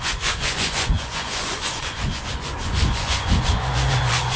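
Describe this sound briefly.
Footsteps crunching and swishing through dry fallen leaves at a walking pace.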